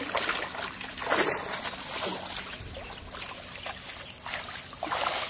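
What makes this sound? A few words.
water splashing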